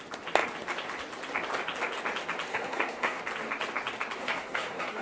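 Audience applauding: many hands clapping together, starting suddenly, with one sharp clap standing out about half a second in.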